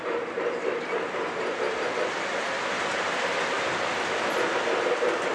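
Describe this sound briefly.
O scale model passenger train, a K-Line New York Central Hudson pulling heavyweight Pullman cars, running past: a steady rumble of steel wheels rolling and clicking over the track.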